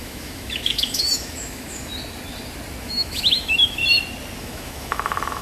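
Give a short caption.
Forest birds calling.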